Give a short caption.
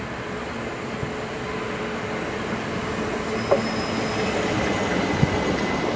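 Electric multiple-unit passenger train approaching and passing, its wheel-and-rail noise growing steadily louder.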